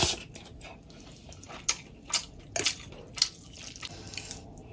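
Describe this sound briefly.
Eating instant noodles with a metal fork.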